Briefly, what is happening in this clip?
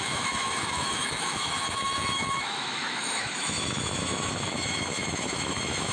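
Band sawmill cutting lengthwise through a large meranti log: a steady grinding rasp of the blade in the wood.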